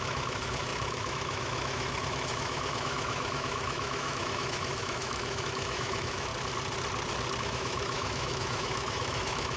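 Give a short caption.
1942 Fordson Model N's 4.4-litre four-cylinder petrol/TVO engine running steadily.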